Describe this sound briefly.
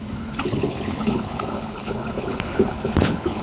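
Water poured in a thin stream from a metal pot into a large plastic water jug, a faint steady trickle as the jug fills.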